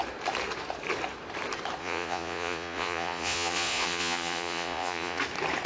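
Boots of a column of Foot Guards marching on the road: many sharp, uneven footsteps clicking. The drums are carried but not played. A hiss rises over the steps for a second or so midway.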